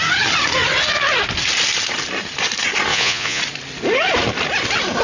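Nylon tent door being unzipped in quick pulls, the zipper rising and falling in pitch with each stroke, in two bursts, near the start and again about four seconds in, with tent fabric rustling between them.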